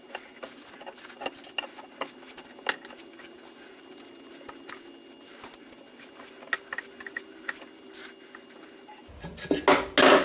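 Light metallic clicks and ticks from a screw-type valve spring compressor being tightened on a Slant 6 cylinder head, pushing a double valve spring and its retainer down. A couple of louder knocks come about nine and a half seconds in.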